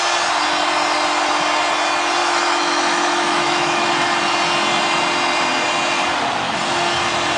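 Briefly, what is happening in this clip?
A packed hockey arena crowd cheering steadily and loudly after a game-tying goal, with a steady low tone sounding beneath the noise.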